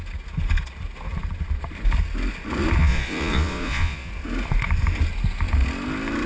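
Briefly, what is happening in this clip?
Husqvarna WRE125 two-stroke single-cylinder engine revving up and down as the dirt bike is ridden along a rough trail. Heavy rumble and knocks from wind and bumps on the helmet-mounted camera's microphone.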